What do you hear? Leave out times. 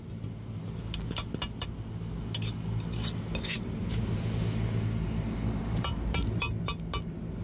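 Ice being chipped and broken off a refrigerated produce case's frozen coil and pan: rapid, irregular sharp clicks and clinks in clusters, over a steady low hum.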